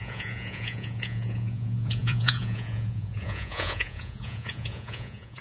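A person chewing french fries: faint, scattered crunches and mouth clicks. A low hum swells and fades in the middle.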